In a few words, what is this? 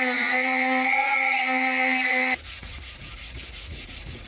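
rotary tool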